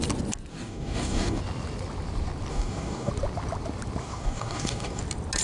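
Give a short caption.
Kayak paddling: paddle strokes splashing and water sloshing around the hull, mixed with knocks and clicks of gear being handled.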